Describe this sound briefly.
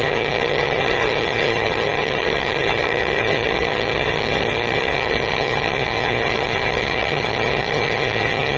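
Plastic fidget spinner whirring steadily on its bearing.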